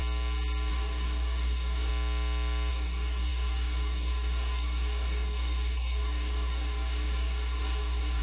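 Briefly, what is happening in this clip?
Loud, steady electrical mains hum: a low, constant buzz with a stack of steady overtones above it that stays unchanged throughout.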